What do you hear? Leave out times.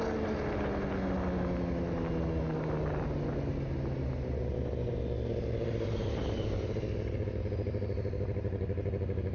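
Sport bike engine pulling away hard.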